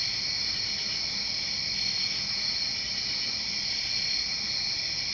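Crickets chirping in a continuous high-pitched chorus at night, cutting off suddenly near the end.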